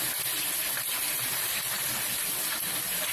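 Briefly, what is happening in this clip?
Bean curd sticks sizzling in hot oil in a wok, a steady hiss dotted with crackling spatters.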